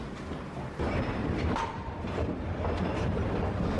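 Metal moving walkway running with a low rumble and irregular clacks, with footsteps on its ridged metal plates; it gets louder from about a second in.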